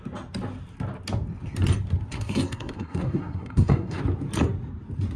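Orange ratchet tie-down straps on a car being worked loose: irregular metal clacks and rattles of the ratchets and hooks, over a low steady rumble.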